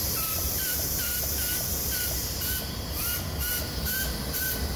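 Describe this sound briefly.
Generator air starter motor test-run on the bench with compressed air: loud hissing with rapid clicking and short squealing chirps.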